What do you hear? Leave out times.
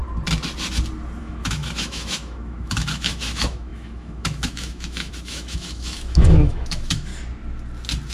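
Chef's knife cutting a red onion on a wooden cutting board: irregular knife strikes on the board.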